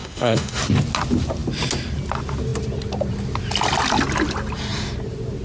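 Water splashing and sloshing as a large channel catfish is held in the lake at the side of a boat, with a few sharp knocks in the first two seconds and a louder patch of splashing around the middle.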